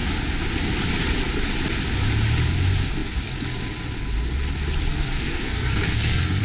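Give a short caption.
A 4x4's engine running at low speed as it drives through muddy, water-filled trail ruts, with a steady rush of tyres churning and splashing through mud and water.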